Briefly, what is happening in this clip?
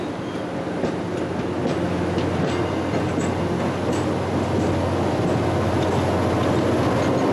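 MBTA commuter train of bilevel coaches rolling past along a station platform: a steady rumble of steel wheels on rail with a few light clicks over rail joints.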